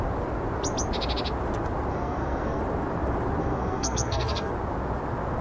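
Small songbird calls: two short bursts of quick ticking notes and several thin, very high whistled notes, some falling in pitch. They sound over a steady low background rumble.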